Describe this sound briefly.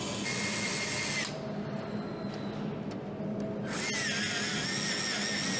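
Handheld power screwdriver driving bolts into a motorcycle engine mount.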